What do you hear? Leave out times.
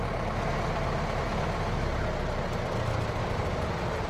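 Diesel engine of a Soviet T-100 crawler bulldozer running steadily at low revs.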